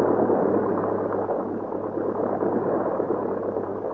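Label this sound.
boat engine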